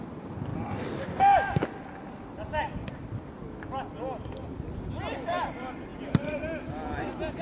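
Footballers calling and shouting to each other across the pitch, with sharp thuds of the ball being kicked about one and a half seconds in and again near the end.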